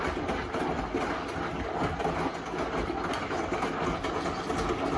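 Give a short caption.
Hotpoint front-loading washing machine with an inverter motor, its drum turning and tumbling wet laundry during the first rinse of a 90° whites programme.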